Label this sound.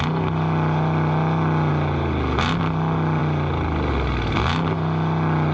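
car exhaust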